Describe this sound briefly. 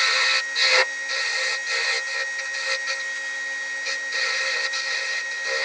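Small wood lathe turning a thin spindle while a hand-held turning tool, reground from a worn 3/8 in gouge, cuts it: a rough scraping hiss of wood being shaved that swells and eases as the tool is worked, over one thin steady tone.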